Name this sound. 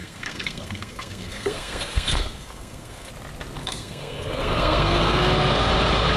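wetsuit dryer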